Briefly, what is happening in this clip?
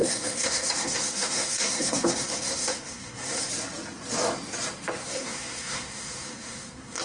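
Rag wiping wood stain onto birch plywood: a run of rubbing strokes.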